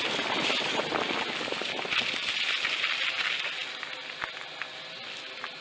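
Car tyres rolling over wet gravel and fallen leaves: a dense crackling crunch with scattered sharp clicks of stones. It grows quieter over the last two seconds and cuts off suddenly at the end.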